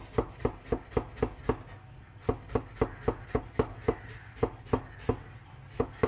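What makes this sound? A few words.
knife chopping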